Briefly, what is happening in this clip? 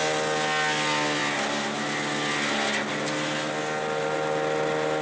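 Grass chopper driven by a small petrol engine, running steadily while grass stalks are fed through it. Several times the engine briefly drops in pitch and recovers as the blades take a load of stalks, each with a burst of rushing chopping noise.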